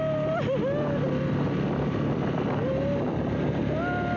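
Small outboard motor driving an inflatable dinghy over open water, with a dense rushing sound of water and wind through the middle. A high held tone sounds near the start, and a shorter one comes near the end.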